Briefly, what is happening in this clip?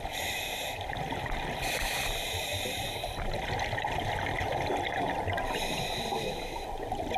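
Scuba breathing heard underwater through a camera housing: muffled bubbling and rushing of exhaled air from the divers' regulators, swelling and easing with each breath, with scattered small clicks.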